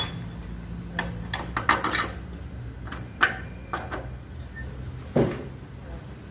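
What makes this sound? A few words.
hand tools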